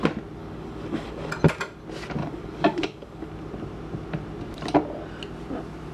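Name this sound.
espresso machine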